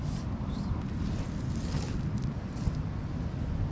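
Steady low rumbling wind noise on the microphone, with a few faint clicks.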